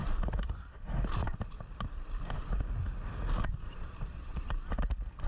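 Loose GoPro mount rattling on a mountain bike's handlebar as the bike rolls down a dirt trail: irregular clattering knocks over a constant low rumble from the ride.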